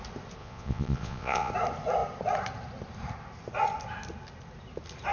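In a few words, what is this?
dog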